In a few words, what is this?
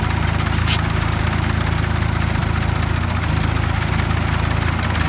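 tractor engine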